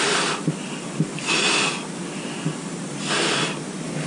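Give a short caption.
A person blowing air from the mouth onto wet acrylic pour paint to push it out into a bloom.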